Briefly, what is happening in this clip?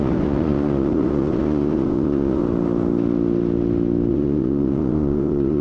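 Honda MetRuck scooter's engine running at a steady cruising speed, its hum holding one even pitch, under wind and road noise on a helmet-mounted camera.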